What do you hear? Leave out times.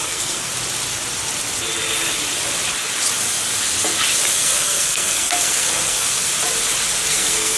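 Mutton pieces sizzling in oil and their own juices in a cast-iron skillet, stirred with a wooden spatula, with a few sharp clicks.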